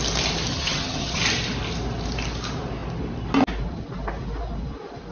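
Water being sprayed over a large carpet rug to soak it before scrubbing: a steady hissing spray for about three seconds, then a single sharp knock about three and a half seconds in.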